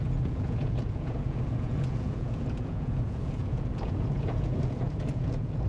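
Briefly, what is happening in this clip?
Steady road noise heard inside a vehicle's cabin while driving on a gravel road: a low engine and drivetrain drone with tyres rumbling on gravel, and a few faint ticks.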